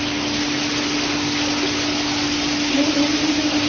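Steady rushing water with a constant low hum underneath; a brief wavering sound rises over it about three seconds in.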